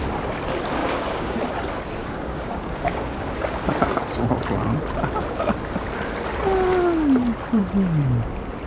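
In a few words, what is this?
waves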